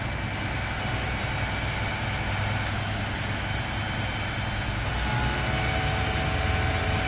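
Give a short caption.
Crane truck's diesel engine running steadily.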